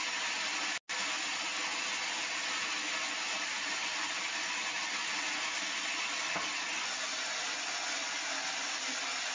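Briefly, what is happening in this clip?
Band saw running steadily while timber is fed through it: a continuous machine noise.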